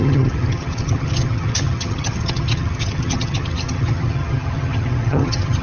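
Asian small-clawed otter chewing lettuce: quick, irregular crunching clicks, with a louder crunch near the end, over a low steady hum.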